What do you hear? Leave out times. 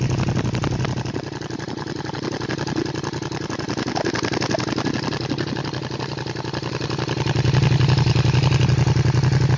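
Yamaha MT-07's 689 cc parallel-twin engine breathing through a short Dominator aftermarket silencer.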